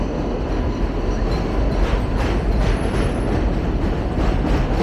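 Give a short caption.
Elevated subway train on the 7 line passing overhead, getting steadily louder, with a rhythmic clatter of wheels over rail joints.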